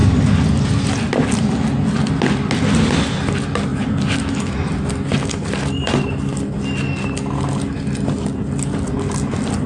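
Metal spoon mashing steamed purple yam in a plastic basin, with soft squashing and irregular sharp clicks as the spoon knocks the basin.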